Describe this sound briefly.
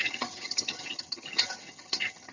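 Wooden spatula stirring blanched almonds in a dark pan, the nuts clicking and scraping against the pan over a steady hiss.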